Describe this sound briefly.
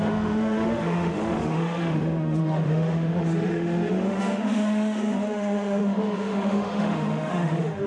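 Rallycross race cars' engines, a BMW 3 Series and a Ford Focus among them, revving hard through a corner section, their engine notes rising and falling repeatedly as the drivers work the throttle and shift gears.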